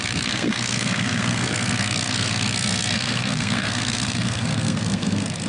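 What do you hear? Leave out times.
P-51 Mustangs' Packard Merlin V-12 engines running steadily at taxi power, with the propellers turning over, as the fighters taxi past one after another.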